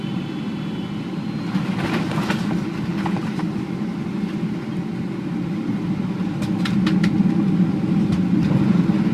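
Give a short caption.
Boeing 777-300ER cabin sound during a hard landing.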